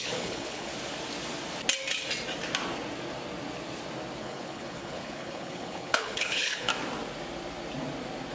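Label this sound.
spatula stirring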